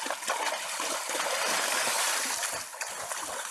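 Horse wading through shallow pond water, its legs churning and splashing; the splashing is loudest about halfway through.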